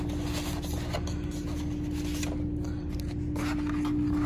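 Cardboard product box being handled and opened: a sleeve sliding and rubbing with light scrapes, over a steady background hum.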